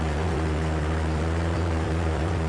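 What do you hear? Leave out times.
CubCrafters Carbon Cub's piston engine and propeller running at takeoff power during the takeoff roll and climb-out, a steady even drone heard inside the cockpit.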